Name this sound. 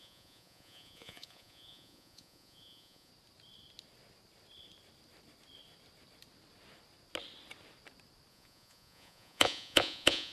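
hammer and chisel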